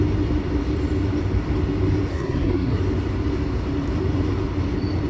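Covered goods wagons of a freight train rolling past, a steady low rumble of steel wheels on the rails.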